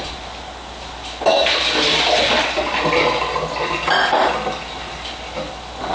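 Dishes and cutlery clattering: a sharp clatter about one and a half seconds in, a couple of seconds of rattling after it, then two quick knocks close together.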